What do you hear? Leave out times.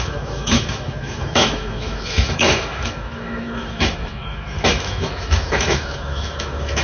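Plastic screen bezel of a Casper C600 laptop being pressed into place, its clips clicking and snapping in one after another. The clicks come irregularly.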